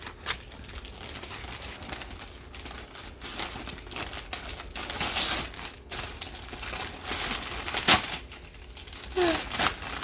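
Wrapping paper crinkling and tearing as a gift is unwrapped, in irregular rustles and rips, with one sharper, louder crackle about two-thirds of the way in.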